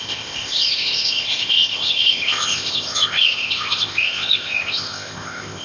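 Bulbul chirping: a quick, chattering run of short, rising and falling chirps that starts about a second in and goes on for some four seconds, over a low steady hum.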